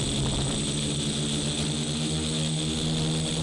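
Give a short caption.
Brushless motors and propellers of a DJI F450 quadcopter in flight, heard from a camera fixed on its frame: a loud, steady buzzing hum whose pitch drifts slightly up and down as the throttle changes.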